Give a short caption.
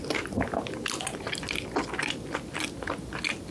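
Biting into and chewing a chocolate croquant choux puff: its crisp, crumbly topping makes a crispy crunching of many irregular small snaps, with louder bursts of crunching now and then.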